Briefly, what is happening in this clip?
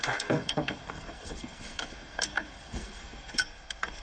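Hand tools on metal engine fittings: irregular ratchet clicks and spanner knocks as a fitting is worked loose.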